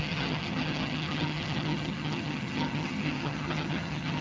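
Narrow-gauge steam-hauled goods train running over a bridge: a steady rumble and rattle of the wagons on the rails, cutting off suddenly at the end.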